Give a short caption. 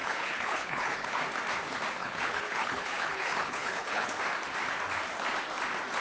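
An audience applauding, dense and steady.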